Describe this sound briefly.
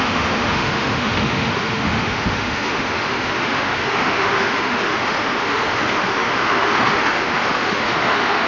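Heavy downpour pouring steadily, with water streaming off the edge of a veranda awning.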